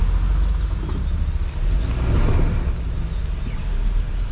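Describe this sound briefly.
Suzuki Jimny driving off-road with a steady low engine and road rumble.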